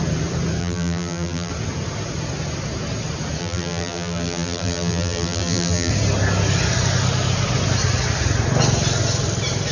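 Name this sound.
engine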